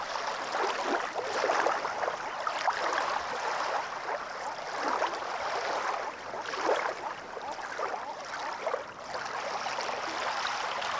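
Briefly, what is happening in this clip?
Water gently lapping and trickling at the gravel shore of an alpine lake: a steady fine splashing with many small irregular splashes.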